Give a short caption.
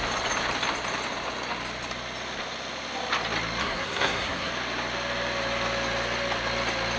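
Diesel engine of a Komatsu D51PX bulldozer running under changing load, its pitch rising and falling in slow swells.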